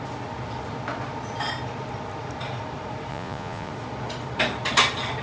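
A wooden spoon scraping and knocking against a stainless steel pan while thick, hot roasted coconut paste is poured into a bowl. There are a few light knocks, then two louder ones near the end, over a steady low hum.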